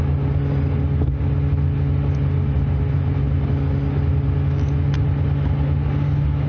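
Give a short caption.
Car driving: a steady engine hum with road noise.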